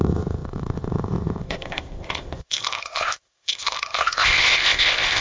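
A cat purring steadily while being petted. After a cut, ice clinks and liquid is poured over ice in a glass mason jar, with a spoon stirring the ice near the end.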